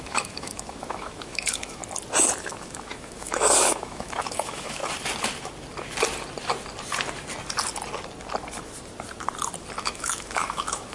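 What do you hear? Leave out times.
Close-miked eating of fried birria tacos dipped in consommé: crisp bites through the fried tortillas and irregular crackly, wet chewing throughout.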